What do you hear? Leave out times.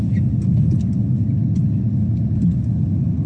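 Car engine and road noise heard from inside the cabin while driving slowly: a steady low rumble.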